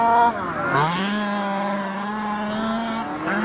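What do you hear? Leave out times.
Several quarter-scale radio-controlled speedway cars racing together, their small two-stroke petrol engines buzzing at high revs in overlapping notes.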